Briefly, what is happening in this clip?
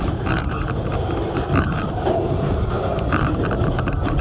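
Ontario Northland manifest freight train's cars rolling slowly past at close range, a steady rumble with many irregular clicks and knocks, muddied by crackly distortion from rain getting in around the microphone.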